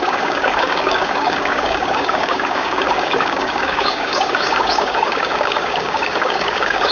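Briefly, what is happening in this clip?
River water flowing and trickling steadily.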